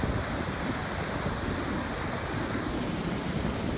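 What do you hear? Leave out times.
Floodwater rushing over a dam spillway: a steady, even rush of water noise.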